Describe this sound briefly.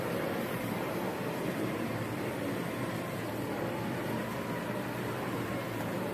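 Robopac Rotoplat 708 turntable stretch wrapper running through a wrap cycle: a steady drive and machine noise as the turntable spins the load and stretch film unwinds from the carriage roll, with a faint whine that rises and falls.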